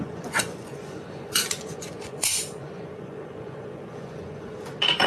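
A few sharp clinks and taps of a stainless steel cup and spatula against a steel pan and a ceramic plate as moulded fried rice is turned out. The two loudest come near the middle, with a quick pair of taps near the end, over a faint steady hum.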